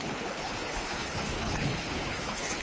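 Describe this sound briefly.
Creek water rushing steadily over rocks.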